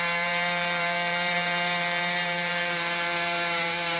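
HP 61 two-stroke nitro glow engine running steadily at a constant pitch while its high-speed needle valve is being adjusted to tune the mixture.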